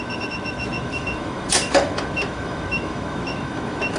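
Handheld circuit breaker finder beeping in rapid short, high pips as its receiver passes over the breakers, stopping about a third of the way in and then giving a few scattered single beeps. A single sharp click just before halfway.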